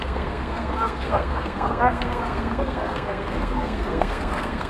hilden, mittelstrasse, fussgängerzone
diverse schritte auf steingefliesstem boden, stimmen, einkaufstüten, ein fahrrad, eine krähe, kleines stundenläuten der reformationskirche, mittags
soundmap nrw:
social ambiences/ listen to the people - in & outdoor nearfield recordings